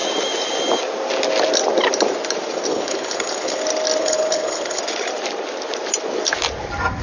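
Drill spinning a wire wheel brush against a spark plug to clean it, stopping about a second in. Then scattered clicks and rattles of hands handling parts around a small engine.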